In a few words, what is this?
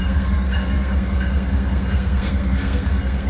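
diesel locomotive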